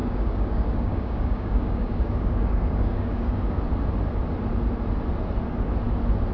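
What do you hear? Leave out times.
Powder coating booth at work: a steady rumble from the booth's extraction fan and the spray gun's compressed air, with a low hum underneath.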